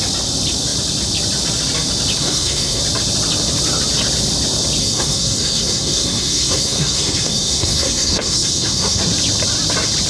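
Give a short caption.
Rural outdoor ambience: a steady high drone of insects.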